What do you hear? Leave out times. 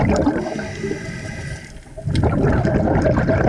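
Scuba diver breathing through a regulator underwater.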